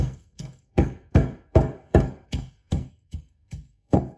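Pestle pounding ginger, garlic, chilies and whole spices in a heavy mortar, coarsely crushing them to a paste: a steady run of about a dozen strikes, nearly three a second, each fading quickly. The last strike falls about four seconds in.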